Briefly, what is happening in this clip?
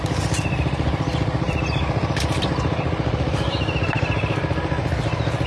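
Plastic tarp rustling and a few sharp knocks as small fish are picked from it by hand and dropped into a metal pot.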